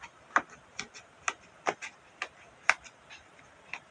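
Pages of a hardcover book being flicked one at a time under a thumb, each page edge giving a sharp tick, about two a second at an uneven pace.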